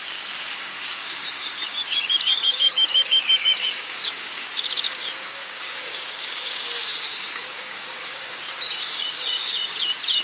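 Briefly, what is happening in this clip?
Birds singing: scattered chirps and several rapid trills.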